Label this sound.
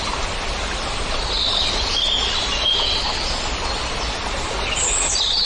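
bird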